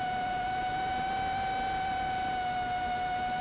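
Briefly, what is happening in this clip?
Electric motor and propeller of a small radio-controlled FPV aircraft, heard up close through its onboard camera: a loud, steady whine whose pitch holds nearly constant at cruising throttle.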